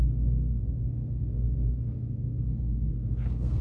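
Steady low hum, with a faint brushing sound near the end.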